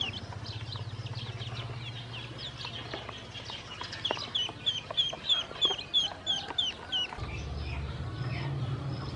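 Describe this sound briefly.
Ducklings and young chicks peeping.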